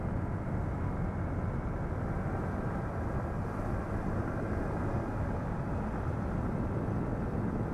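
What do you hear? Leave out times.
Yamaha MT-15's single-cylinder engine running steadily at road speed under a heavy rush of riding wind.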